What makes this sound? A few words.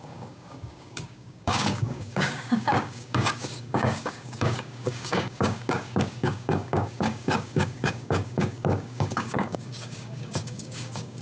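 knife chopping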